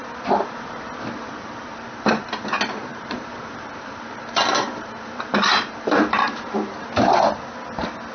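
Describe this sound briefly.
Kitchen utensils and dishes being handled: irregular clinks and knocks.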